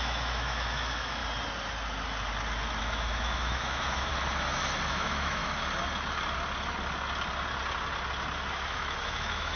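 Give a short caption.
Radio-controlled model construction trucks running: a steady low rumble, with a faint motor whine that slowly rises and falls in pitch.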